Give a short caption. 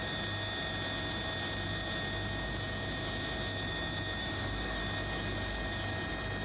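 Helicopter engine and rotor noise: a steady turbine whine over a pulsing low rotor throb.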